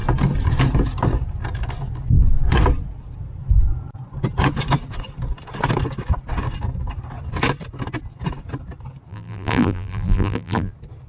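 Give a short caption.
Hands working on light-fixture wiring: irregular sharp clicks and taps with light metallic jingling as wires and small metal parts are handled.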